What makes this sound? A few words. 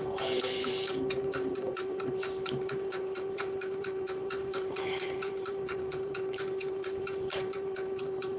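timer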